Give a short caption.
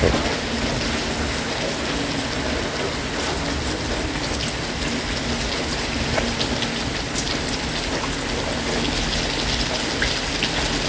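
Steady rain falling.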